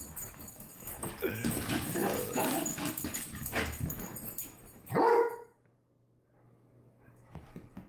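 Dogs romping through a house: paws scrabbling and thudding on a hardwood floor and furniture, mixed with short dog vocal sounds. One loud bark comes just before five seconds in.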